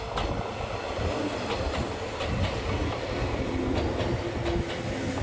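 Limited express electric train passing close by, its wheels clacking over the rail joints with a steady running rumble and a faint hum.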